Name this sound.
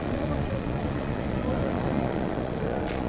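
motor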